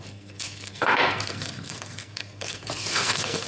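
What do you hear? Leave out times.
Cardboard being folded, taped and handled on a metal workbench.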